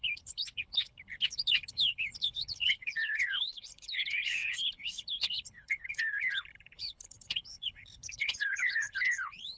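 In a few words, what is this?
songbird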